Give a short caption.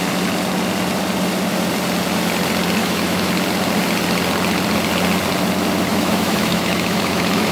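Vintage Massey-Harris 21 self-propelled combine harvester with its Chrysler engine running steadily under load while cutting wheat, together with a tractor engine running alongside as grain is unloaded on the move.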